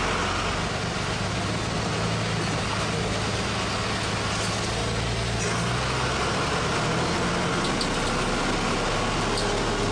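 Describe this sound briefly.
Engine of a heavy vehicle heard from inside its cab, running at low speed over a rough, rocky track.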